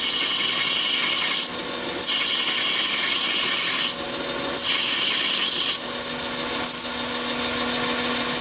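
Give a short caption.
Chinese mini lathe running at about 660 rpm with a steady motor hum while a turning tool cuts down a scrap brass bar.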